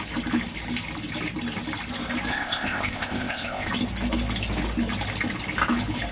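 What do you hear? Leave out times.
A thin stream of water pouring from a pipe into a koi pond, splashing steadily on the surface, over a low steady hum.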